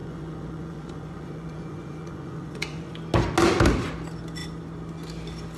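Three quick, sharp knocks of kitchenware against the countertop, close together about three seconds in, over a steady low hum.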